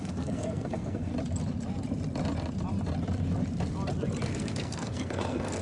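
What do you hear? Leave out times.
Hard plastic wheels of a child's push-along ride-on toy car rolling over rough asphalt, a steady low rumble.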